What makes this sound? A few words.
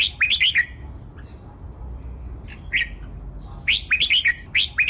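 bulbul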